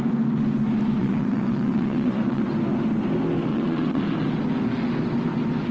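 NASCAR Winston Cup stock cars' V8 engines running on the track, a steady, unbroken drone.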